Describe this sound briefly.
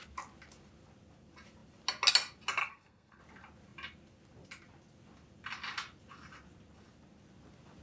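Metal bicycle headset parts clinking, tapping and scraping as they are fitted onto the head tube and a flat headset wrench is handled: irregular sharp clicks.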